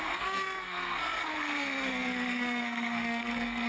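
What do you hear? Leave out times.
Kawasaki ZX-10R inline-four racing motorcycle engine running on a race track, heard onboard.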